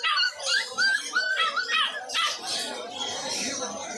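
A puppy whining in a quick series of short, high-pitched yelps during the first half, over the murmur of people talking.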